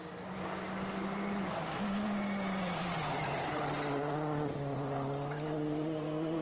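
Rally car engine running hard at high revs, with a rush of tyre and road noise in the middle; about halfway through the engine note drops lower and then holds steady.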